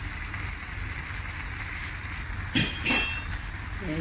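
Stir-fried vegetables sizzling faintly in a metal pot. Two sharp clinks of a utensil against the pot ring out close together a little under three seconds in.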